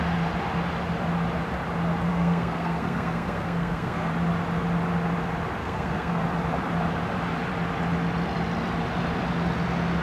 Maribor, Slovenia - city night ambience 7th floor
city heard at an open window, 7th floor of Maribor Hotel City. some drones and tones from unclear sources.
(PCM D-50)